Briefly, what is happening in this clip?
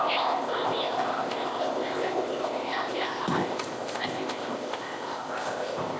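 Teenagers' voices chattering in a large hall.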